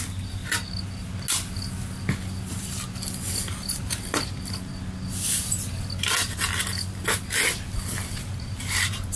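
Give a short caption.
Steel shovel blade digging into stony soil, striking and scraping buried stones in irregular sharp clinks.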